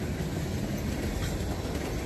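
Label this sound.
freight train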